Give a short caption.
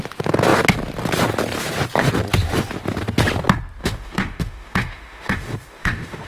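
Axe and hatchet chopping firewood.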